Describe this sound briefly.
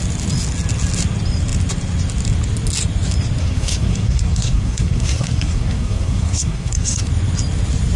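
Fresh banana leaf crinkling, with scattered short sharp clicks as it is folded into a parcel and pierced with a thin bamboo skewer, over a steady low rumble.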